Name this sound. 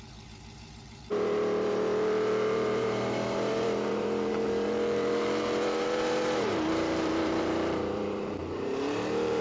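truck engine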